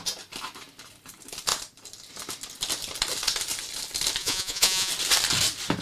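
Plastic shrink wrap on a trading-card box being peeled and pulled off, crinkling. Scattered crackles at first, getting denser and louder over the last couple of seconds.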